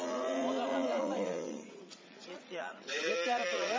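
Young cattle mooing: one long moo lasting nearly two seconds, then another starting about three seconds in.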